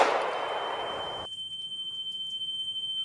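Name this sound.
gunshot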